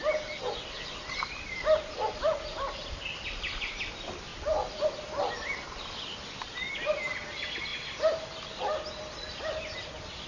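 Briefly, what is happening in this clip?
Birds calling outdoors: a long run of short, low, repeated calls, with higher songbird chirps above them.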